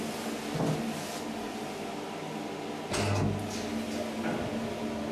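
KONE-modernized ASEA elevator: a click as the car button is pressed, a knock, then the car door shutting with a loud clatter about two and a half seconds in. Near the end a low steady hum sets in as the machinery starts the car moving.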